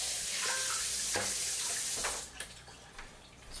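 Water running, like from a tap, in a steady hiss that stops about two and a half seconds in, with a few light knocks.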